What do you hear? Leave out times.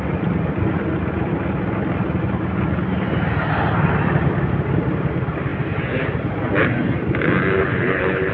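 Honda Supra motorcycle riding along at road speed, heard from the rider's seat: its engine runs under a steady wind rush on the microphone.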